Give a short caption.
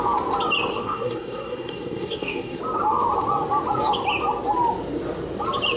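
Many caged zebra doves (perkutut) cooing at once in overlapping, rhythmic phrases.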